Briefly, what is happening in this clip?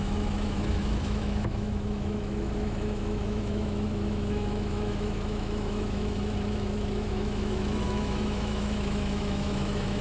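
A small fishing boat's engine running steadily at a constant speed, a continuous hum that holds the same pitch throughout.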